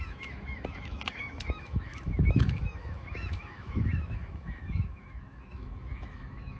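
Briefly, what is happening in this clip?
Birds calling: a flock's many short, repeated calls, with a few low bumps.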